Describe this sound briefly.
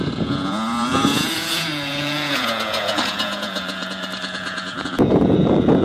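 Small dirt bike engine revving up and dropping back repeatedly as it is ridden, its pitch climbing in several separate runs.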